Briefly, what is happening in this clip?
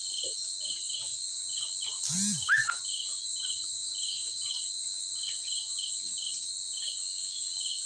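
Crickets and other insects singing.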